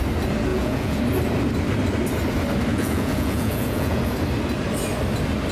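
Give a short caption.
Wheels of a long double-stack intermodal freight train rolling past at speed on steel rail: a loud, steady rush with clicking as the wheels cross rail joints.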